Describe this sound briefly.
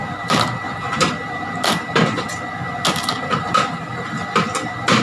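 Crab shells and a metal spatula clacking against a metal wok as cooked crabs are piled up.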